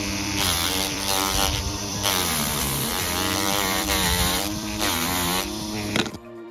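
Tamiya Type 380 Sport-Tuned DC motor spinning a sandpaper drum, a steady electric whine whose pitch sags and recovers each time the drum is pressed against a strip of wood, with rasping sanding hiss at those moments. The motor cuts off near the end.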